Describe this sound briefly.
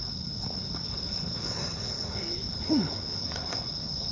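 Crickets trilling in one steady, unbroken high note, with a few faint scattered clicks.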